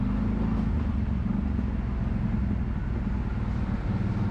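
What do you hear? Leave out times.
ATV engine running steadily under way, its pitch rising and falling a little with the throttle.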